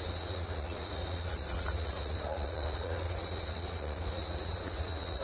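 Crickets trilling in a steady, unbroken high-pitched chorus.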